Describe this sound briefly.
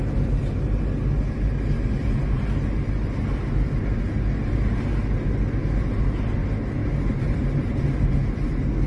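Steady road and engine noise heard inside a car's cabin while it cruises at constant speed, a low rumble from tyres and engine with no distinct events.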